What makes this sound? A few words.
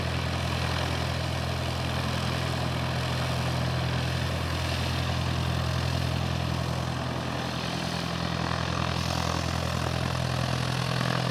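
airplane engine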